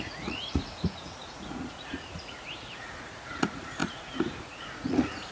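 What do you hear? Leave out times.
Several songbirds chirping and singing.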